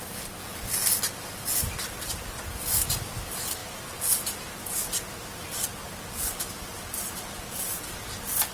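Hobby knife cutting foam board, a run of short, irregular scratchy strokes of the blade through the foam.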